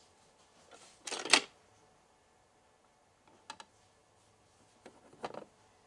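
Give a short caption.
Small handling noises from miniature kitchen pieces being worked by hand.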